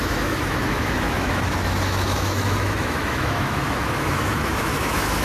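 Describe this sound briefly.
Road traffic in a slow city queue: a steady low rumble of car engines idling and crawling.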